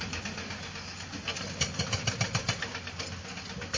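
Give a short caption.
Crawler excavator's diesel engine running loud and close while its bucket works stony dirt, with many short knocks and scrapes.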